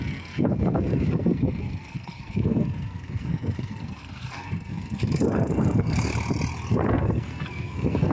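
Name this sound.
tractor engine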